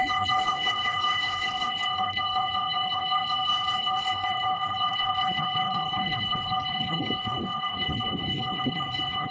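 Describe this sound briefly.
Dutch level-crossing warning bells ringing rapidly and steadily while the crossing is closed.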